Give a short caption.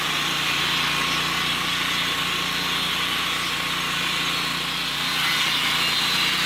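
Lucas Mill portable swing-blade sawmill.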